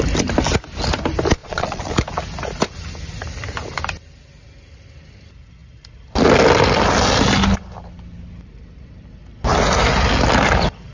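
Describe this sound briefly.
A car tyre crushing plastic soda bottles fitted with balloons.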